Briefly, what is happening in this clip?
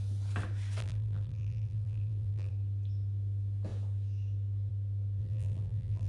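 Paper towel rustling as the rim of a glass baking dish is wiped, with a few light knocks as the dish is handled, over a steady low electrical hum.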